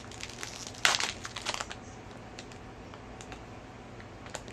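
Plastic candy wrapper crinkling, loudest in a short burst about a second in, then a few faint crackles.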